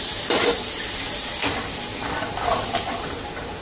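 Sizzling and hissing in a pan of hot ghee with tomato and tempering spices, just doused with a glass of water, the sizzle slowly dying down. Two sharp knocks of the stirring spoon on the pan, about half a second and one and a half seconds in.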